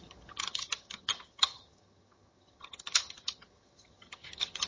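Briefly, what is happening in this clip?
Quick, sharp clicks and taps from a metal cookie stamp with a wooden handle being pressed and rocked into butter cookie dough on parchment paper, in three clusters.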